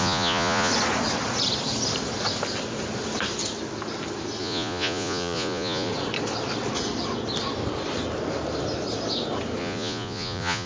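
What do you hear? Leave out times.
Birds chirping over steady outdoor background noise.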